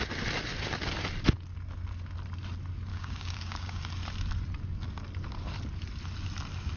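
A plastic bag of breadcrumb-coated fish pieces shaken and crinkling for about two seconds, ending in a sharp click. Then bite-sized tailor pieces frying in hot oil, with a steady sizzle and fine crackle.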